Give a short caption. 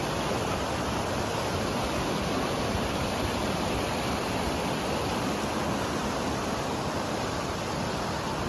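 River water rushing past, a steady unbroken noise of flowing water.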